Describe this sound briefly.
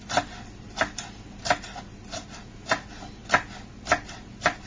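Kitchen knife dicing pineapple on a wooden cutting board.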